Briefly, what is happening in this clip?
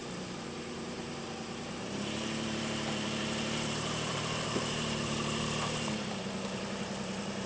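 Lifted 4x4 SUV's engine working under load as it crawls through a rocky rut.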